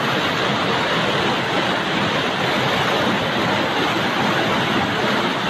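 Floodwater rushing and churning through a street, a steady loud roar of turbulent water surging against shop fronts.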